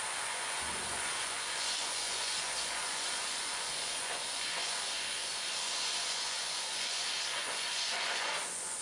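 Handheld gas torch hissing steadily while its flame heats a cut-open lithium battery to ignite it. The hiss swells briefly near the end, then stops.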